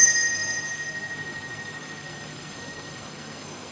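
Small altar bell struck once: a bright ring whose high overtones fade quickly, leaving one clear tone that dies away over about three seconds. It marks the priest's genuflection at the consecration of the Mass.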